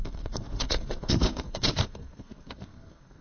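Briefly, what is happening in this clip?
The camera and its mount are jolted.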